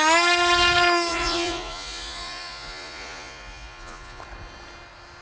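Electric motor and propeller of a ZOHD Talon GT RC plane spooling up to full throttle for a hand launch: a rising whine that settles into a steady high-pitched note. About one and a half seconds in it turns quieter while holding the same pitch.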